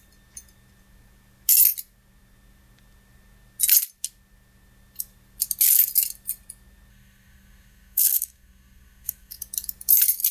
playing with my keys
giving, keys, playing-with-keys, grab-keys, give-keys, grabbing